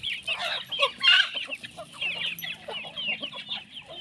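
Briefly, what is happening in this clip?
A flock of free-range native chickens calling: constant high peeping from chicks and clucking.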